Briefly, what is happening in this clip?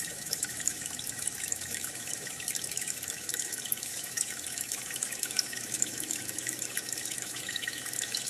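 Aquarium water bubbling steadily from an air stone and filter, full of small popping ticks from bursting bubbles, over a faint low hum.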